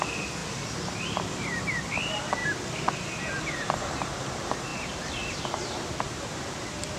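Wild birds calling in woodland: short whistled slurred notes, with scattered sharp ticks, over steady outdoor background noise.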